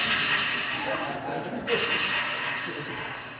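A man blowing a long, breathy roar into a close-held microphone, imitating a cheering crowd, in three long breaths with short breaks about a third of a second and one and a half seconds in, fading near the end.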